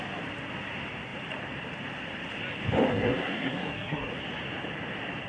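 Steady wind rushing over the microphone beside choppy open water, with a louder low burst about two and a half seconds in.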